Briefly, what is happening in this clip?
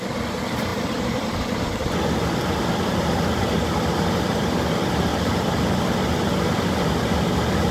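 LG window air conditioner running: a steady fan rush over a low, even hum from the unit's motor and compressor.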